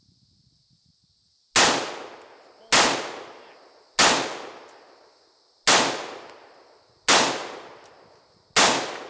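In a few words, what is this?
rifle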